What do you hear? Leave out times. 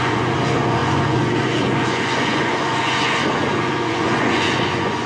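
FEPASA diesel-electric freight locomotive running as it passes, a steady low engine drone with a steady whine above it.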